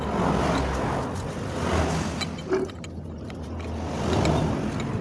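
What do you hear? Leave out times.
A few light metal clinks of a wrench against the differential's bearing-cap bolts.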